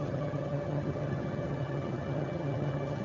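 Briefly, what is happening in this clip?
Jet aircraft in flight during aerial refuelling.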